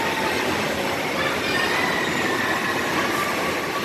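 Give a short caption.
Small children's roller coaster train running along its steel track: a steady rolling rumble with faint, drifting high wheel squeal.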